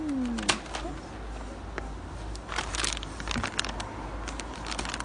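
Clear plastic packaging on shin guards crinkling and rustling in a few short bursts as it is handled, over a steady low hum. A single sharp click comes about half a second in.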